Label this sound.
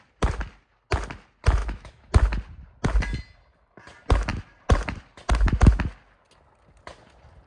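pistol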